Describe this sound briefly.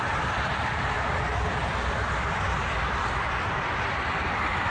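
Motorway traffic passing at speed.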